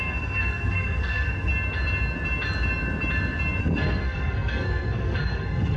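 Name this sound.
train horn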